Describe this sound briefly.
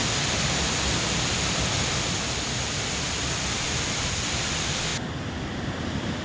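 Waterfall in heavy monsoon flood flow.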